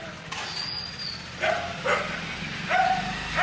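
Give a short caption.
A dog barking repeatedly in short, high yaps.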